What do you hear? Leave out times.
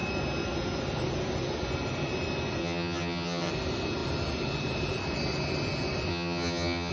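CNC oscillating knife cutting machine running while it cuts carbon fiber fabric: a loud, steady machine noise with a constant hum that does not change.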